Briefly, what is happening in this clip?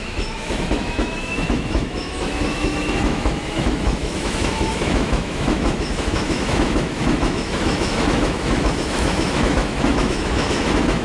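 Seibu 40000 series electric train pulling out and accelerating past.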